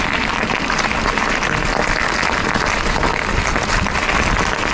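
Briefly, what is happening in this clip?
Bicycle tyres rolling over the loose gravel of a rail grade: a steady, dense crackle of gravel under the wheels.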